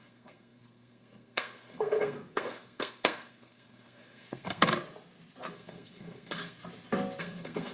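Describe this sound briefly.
Spatula knocking and scraping against a frying pan, with dishes clinking, as onions start to sauté. A faint sizzle runs under the knocks.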